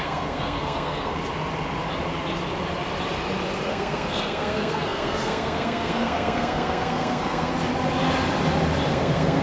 Rajiv Chowk, Connaught Place, New Delhi, India - (-34) Rajiv Chowk Metro Station
Rajiv Chowk Metro Station; platform atmosphere
sound posted by Katarzyna Trzeciak
6 February 2016, 14:17